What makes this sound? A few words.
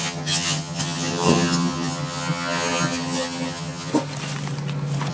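small engine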